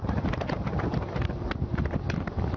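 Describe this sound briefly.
Loud road and wind noise of travelling at expressway speed.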